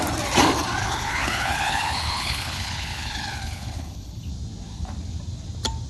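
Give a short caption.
Traxxas Slash 4X4 Ultimate RC truck's brushless electric motor whining.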